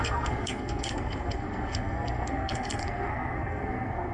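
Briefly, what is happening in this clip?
Wind rumbling on the microphone.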